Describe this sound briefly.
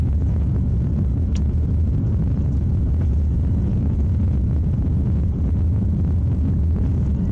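Road noise inside a car's cabin while driving: a steady low drone of engine and tyres on wet pavement.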